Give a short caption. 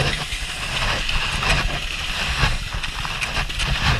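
Alpine skis sliding and scraping over packed, chopped-up snow.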